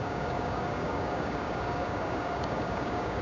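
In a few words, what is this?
machine hum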